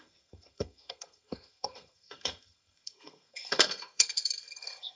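Hands pressing and slapping red slime on a tabletop, making a run of short sticky clicks and pops, with a short ringing clink about four seconds in.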